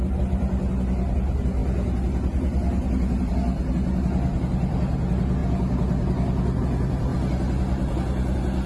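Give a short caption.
Diesel engine of a Caterpillar D6 9U crawler dozer running steadily at idle.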